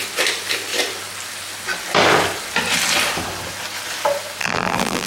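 A wooden spatula stirring liver pieces through cream simmering in a frying pan, with a light sizzle as the cream reduces. The stirring is louder for a moment about two seconds in and again near five seconds.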